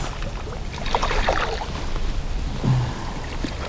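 Water splashing as a hooked largemouth bass thrashes at the surface and is lifted in, with a burst of splashes about a second in. Water is sloshing around the float tube.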